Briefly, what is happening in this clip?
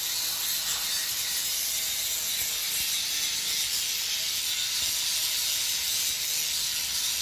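Angle grinder grinding steel bars of a gate, a loud, steady high-pitched hiss.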